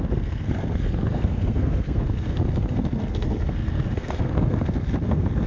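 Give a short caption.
Wind buffeting the microphone of a camera mounted on a moving bike: a steady low rumble, with a few faint ticks.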